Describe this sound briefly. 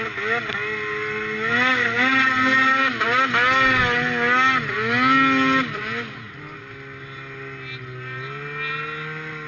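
Snowmobile engine pulling through deep snow, its pitch rising and falling with the throttle.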